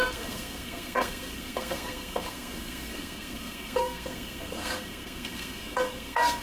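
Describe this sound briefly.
Wooden spoon knocking and scraping against a frying pan as scrambled eggs are scooped out. It comes as a scattered series of about fifteen light clinks, each ringing briefly.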